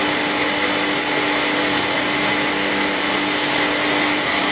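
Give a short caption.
CNC lathe running and turning a metal step-drill blank: a steady machine hum with the hiss of cutting.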